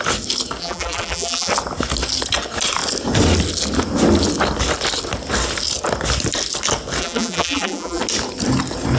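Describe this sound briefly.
Close-miked eating sounds: chewing of pork and rice with wet smacks and crunches, and fingers working rice on a banana leaf.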